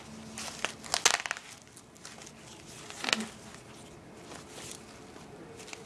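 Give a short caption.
Rustling and scratching of fabric wrist pads being handled, with irregular scratchy bursts.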